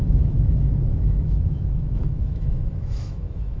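Low rumble of a car's engine and tyres heard from inside the cabin while driving, easing slightly as the car slows. A brief hiss about three seconds in.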